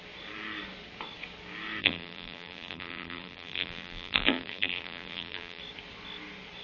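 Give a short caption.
Barn owls moving about on a wooden nest box.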